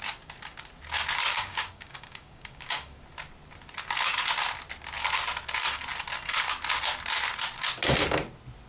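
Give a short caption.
Type C DIY 3x3 speedcube being turned fast during a timed solve.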